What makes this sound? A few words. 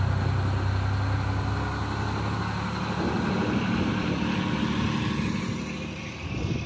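truck engine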